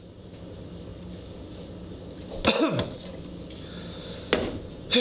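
A man coughs once, about two and a half seconds in, over a steady low hum. A single short sharp knock follows a couple of seconds later.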